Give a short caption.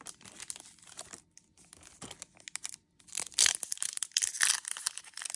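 A foil trading-card pack wrapper being torn open and crinkled.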